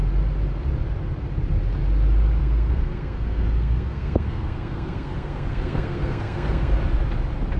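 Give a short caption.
Vehicle driving slowly down a trail: a steady low rumble of engine and tyres, with a few faint clicks.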